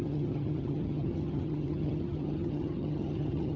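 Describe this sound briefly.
Jet airliner cabin noise in flight: a loud, steady drone of engines and rushing air, heard from inside the cabin, with a low hum under it.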